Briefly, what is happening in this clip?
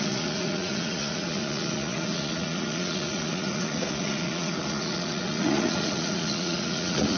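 CO2 laser cutting and engraving machine running.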